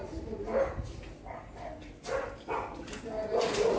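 A dog barking among indistinct men's voices, with one sharp, louder burst near the end.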